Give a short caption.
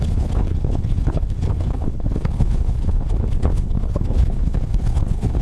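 Loud, steady wind rush on the microphone of a moving motorcycle, with the motorcycle's engine running underneath at an even cruising pace.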